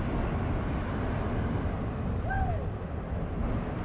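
Loud, steady rumble from the active crater of Mount Bromo volcano as it vents smoke. A short tone rises and falls about two and a half seconds in.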